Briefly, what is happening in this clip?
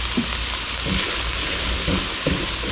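Sliced peppers, carrots, onion and mushrooms sizzling steadily in a hot skillet.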